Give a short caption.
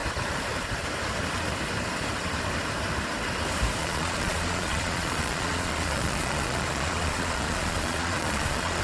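River water rushing through white-water rapids: a steady, even rushing noise with a low rumble underneath.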